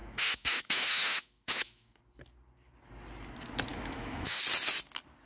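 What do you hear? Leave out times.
Compressed-air blow gun blasting air to clean dirt out of a chainsaw's recoil-starter cover and openings.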